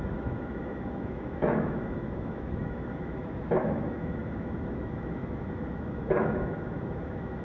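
Lock machinery at a steel lock gate: a steady hum with several faint fixed tones, broken by three sharp clanks about two seconds apart, each ringing out for about half a second.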